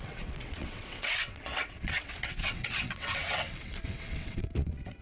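Steel mason's trowel scraping and working mortar against stone: a series of short rasping strokes, the strongest about a second in.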